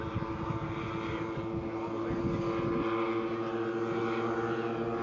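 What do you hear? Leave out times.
Twin engines and propellers of a giant-scale radio-controlled Grumman S-2 Tracker model, a steady drone from the plane in flight.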